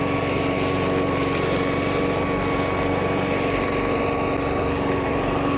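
Engine of a Hyundai 56 cm petrol lawn mower running steadily at an even speed.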